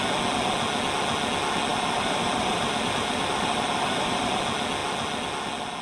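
Steady static hiss, like a detuned TV or worn VHS tape, fading toward the end.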